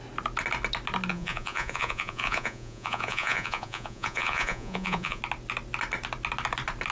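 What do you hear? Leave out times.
Typing on a Wuque Ikki 68 Aurora mechanical keyboard with an aluminium plate, lubed and filmed JWK Quartz switches and SA-profile keycaps.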